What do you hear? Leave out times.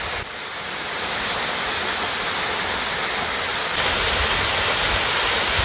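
Waterfall spilling down a rock face into a plunge pool.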